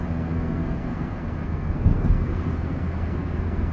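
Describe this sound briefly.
Proton Inspira's 4B10 MIVEC inline-four with a Supercircuit aftermarket exhaust, driven on a manual gearbox: it runs at steady, low revs.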